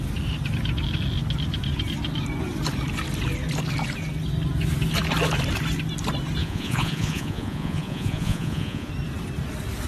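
A hoe chopping and scraping into wet mud and shallow water, with irregular knocks and splashes, the heaviest about halfway through, over a steady low hum.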